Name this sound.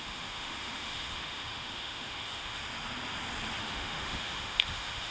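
ambient noise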